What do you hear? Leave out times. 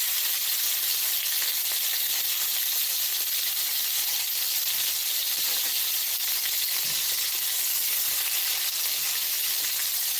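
Flour-dredged cube steaks frying in shallow vegetable oil in a cast iron pan, a steady hiss of sizzling as they brown over medium-high heat.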